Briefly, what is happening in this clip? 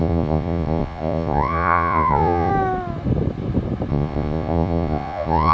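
A toddler crying.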